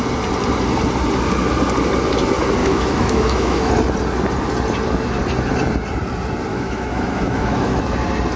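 Komatsu D31P crawler bulldozer's diesel engine running steadily as the machine crawls over mud, with a dense rattle over a low rumble.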